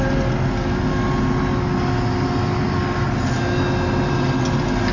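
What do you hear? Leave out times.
ASV RT-40 compact track loader's diesel engine running steadily under load, heard from inside the cab, with whining tones that come and go as the machine works.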